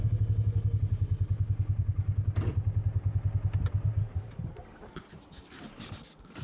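Side-by-side utility vehicle's engine running with a fast, low, pulsing throb, then stopping about four seconds in. A couple of sharp clicks and a knock near the end follow.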